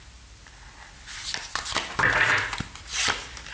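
Tarot cards being drawn from the deck and laid down on a wooden table: quiet at first, then from about one and a half seconds in soft sliding rustles of card on card and several light taps.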